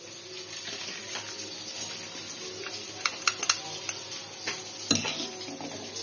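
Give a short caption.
Stainless-steel cookware clinking as boiled potatoes and cauliflower are tipped from a pressure cooker into a steel strainer.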